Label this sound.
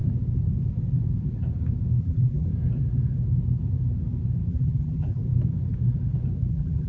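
resin work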